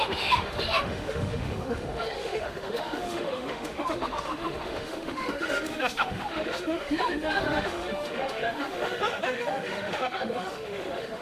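Indistinct chatter of several spectators talking at once, overlapping voices with no single clear speaker.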